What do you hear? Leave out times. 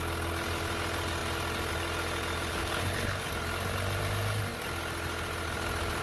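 Cummins inline-six diesel in a Ford truck idling steadily.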